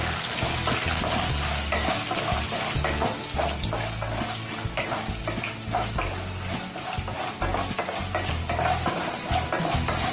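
Wooden spatula stirring a tempering of mustard seeds, dals, cashews and chillies frying in hot oil in a metal kadai. A steady sizzle runs throughout, with frequent light clicks and scrapes of the spatula against the pan.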